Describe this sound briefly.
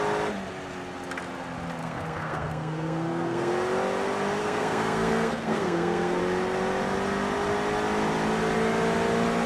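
Westfield race car engine heard from the open cockpit at racing speed, climbing in pitch through the gears with a sudden drop at each upshift.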